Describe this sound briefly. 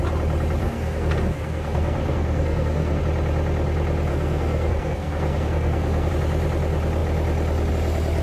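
SANY crawler excavator's diesel engine running with a loud, steady low hum.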